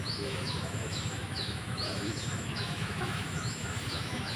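Small bird chirping repeatedly in short falling notes, about two a second, with a thin high note recurring every second or so, over a faint steady low rumble.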